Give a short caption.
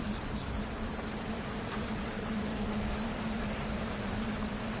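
A steady low mechanical hum over rumbling wind-like noise, with short high chirps repeating.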